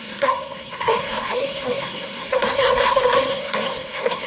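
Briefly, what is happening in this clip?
Butter sizzling in a pan with a steady hiss.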